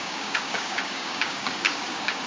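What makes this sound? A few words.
ticking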